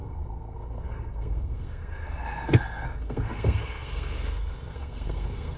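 Low, steady engine and road rumble heard inside a Mahindra Thar's cabin as it drives off slowly. A sharp click comes about halfway through, followed by a couple of soft thumps.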